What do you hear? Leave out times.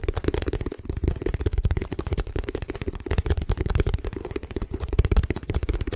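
Very fast, frantic tapping and rubbing of an object held against a microphone: a dense, uneven run of rapid taps and scrapes with a heavy low rumble from the close handling.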